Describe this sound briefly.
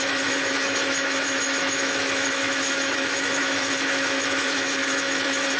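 Gear-head metal lathe running at a steady speed, with a steady gear whine over the drive noise, while the turning tool cuts a metal part held close to the chuck.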